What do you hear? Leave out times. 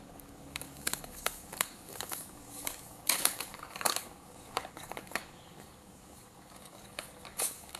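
Thin clear plastic packet of white crystals crinkling as gloved hands handle it, in irregular clusters of sharp crackles.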